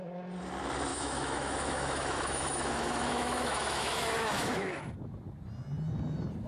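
World Rally Car engines, 1.6-litre turbocharged four-cylinders, heard in short edited cuts: an engine pulling away, then a loud blast of engine and rushing noise with a thin high whine from a car at full speed for about four seconds that cuts off abruptly, then an engine revving up and down at lower speed.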